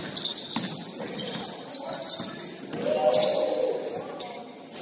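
Basketball shoes squeaking on a gym court in short, high chirps during play, with a few sharp thuds near the start and voices murmuring in the hall.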